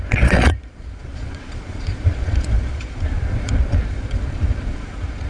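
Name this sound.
carabiner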